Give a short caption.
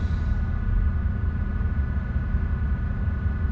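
Tugboat's diesel engine running with a steady heavy rumble and a steady whine.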